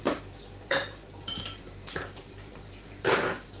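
Glassware and a bottle being handled on a table: a handful of separate sharp clinks and knocks, a couple of them briefly ringing, the last and loudest about three seconds in.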